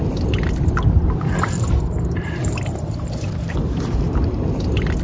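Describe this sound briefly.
Asian small-clawed otter lapping water at a drain grate: a run of small wet licking clicks.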